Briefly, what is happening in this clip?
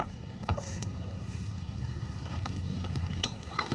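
Hand work on fresh clay roof tiles: a metal blade scraping and trimming the wet clay, with scattered sharp knocks and clatters as tiles and wooden pallets are handled.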